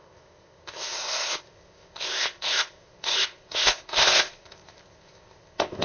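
Cordless drill-driver with a hex bit tightening screws into a plastic RC-car bulkhead brace: one longer run of the motor, then five short bursts as the screws are snugged down, the pitch dipping and rising as the screw takes load. A single sharp knock near the end.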